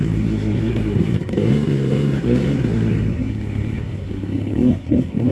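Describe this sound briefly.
Dirt bike engine under hard load on a steep loose hill climb.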